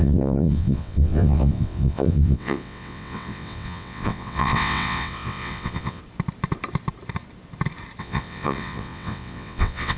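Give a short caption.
Water lapping and sloshing against a plastic kayak hull, with a low rumble of wind on the microphone and scattered knocks and clicks.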